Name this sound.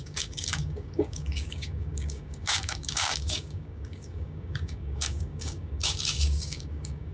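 plastic wrap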